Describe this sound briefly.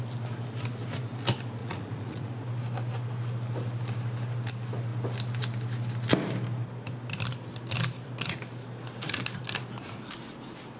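Knife cutting and scraping through a whole salmon on a plastic cutting board.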